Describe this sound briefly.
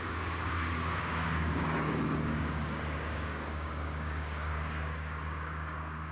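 A vehicle passing by out of sight.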